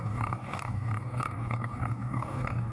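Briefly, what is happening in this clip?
Wind rush and rolling vibration picked up by a camera mounted on a cyclocross bike riding fast over dirt and sand, a steady low drone with scattered knocks from bumps.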